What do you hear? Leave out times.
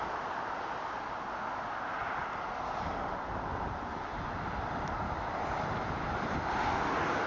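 Motorway traffic passing steadily: lorries and cars going by with a continuous rush of tyre and engine noise.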